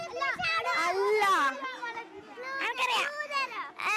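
Speech: children's high-pitched voices talking.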